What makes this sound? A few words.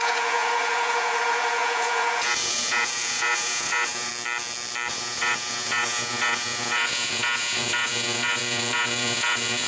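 TIG welder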